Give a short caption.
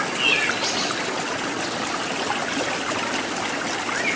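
Steady running-water ambience like a trickling stream.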